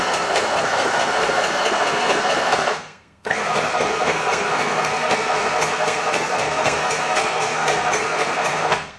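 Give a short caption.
UKICRA UFR-727 household sewing machine sewing at high speed: its motor running and needle stitching in a rapid, even rhythm.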